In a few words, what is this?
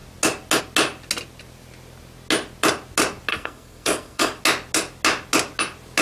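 hammer on anvil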